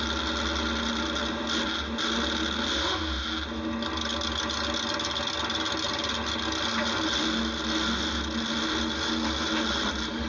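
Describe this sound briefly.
Demolition derby truck's engine heard from inside the cab, running loud through open exhaust pipes that stand straight up through the hood, its pitch rising and falling as it is revved.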